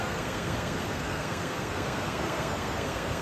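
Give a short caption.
Steady rushing din of an indoor water park pool hall: running water and echoing room noise in an even, unchanging wash.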